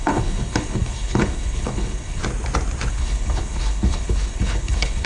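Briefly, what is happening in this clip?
Irregular plastic clicks and knocks as hands handle plastic containers and screw the spout cap onto a plastic gas can.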